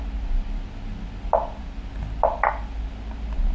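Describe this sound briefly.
Lichess online chess move sounds.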